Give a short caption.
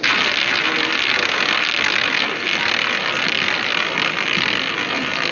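Roulette ball running around the track of a spinning roulette wheel.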